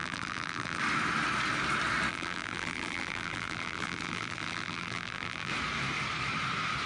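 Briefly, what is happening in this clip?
OO gauge model trains running on the layout.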